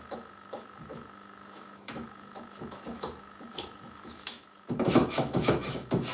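Circular saw blade being handled on the arbor of a saw-blade sharpening machine: scattered light metal clicks and taps. From about five seconds in comes a faster, louder run of metallic clicks and rattles.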